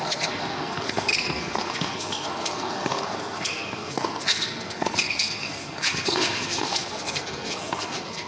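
Tennis doubles rally on an indoor hard court: a ball being hit by rackets and bouncing, sharp pocks at uneven intervals, with short high squeaks of shoes on the court several times.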